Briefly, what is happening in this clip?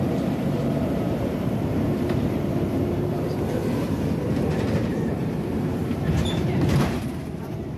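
Volvo B9TL Enviro400 double-decker bus on the move, heard from inside the lower deck: a steady drone of engine and driveline with road noise.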